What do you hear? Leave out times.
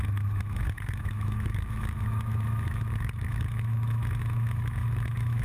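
Yamaha FJR motorcycle's inline-four engine running at road speed, its note easing off and picking up again a few times, with wind noise. Over it runs a constant rapid clicking from the GoPro rattling in its loose front-fairing mount.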